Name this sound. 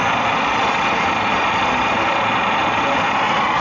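model excavator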